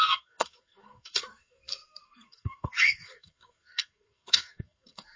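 Short-handled hoes chopping into grassy soil: irregular sharp knocks. Hens cluck now and then, and a rooster starts to crow near the end.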